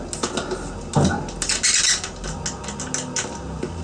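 Small plastic clicks and crackles from fingers twisting and picking at the screw cap and the stiff plastic fitting on top of a small hot sauce bottle, with a denser run of clicks about halfway through.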